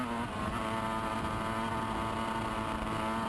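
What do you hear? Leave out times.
Motorcycle engine under way.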